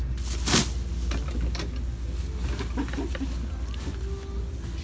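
Clothes being pushed into a thin plastic shopping bag: one loud rustling crush about a second in, then scattered lighter rustles and clicks. Faint voices in the background.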